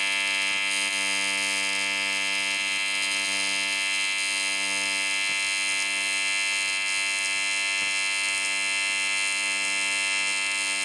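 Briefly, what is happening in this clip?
AC TIG welding arc on aluminum buzzing steadily. It holds one even hum pitched by the machine's 100 Hz AC frequency, with a bright edge of high overtones.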